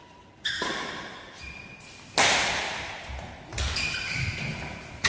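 Badminton rally: rackets striking a shuttlecock, the hardest hit about two and a half seconds in ringing out in the hall's echo, with footfalls thudding and shoes squeaking on the court mat.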